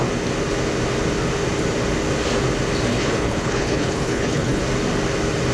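Steady room tone: a constant low hum and hiss that does not change, with one brief faint sound right at the start.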